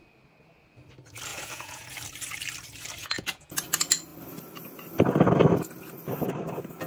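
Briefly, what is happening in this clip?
Quick cuts between kitchen sounds.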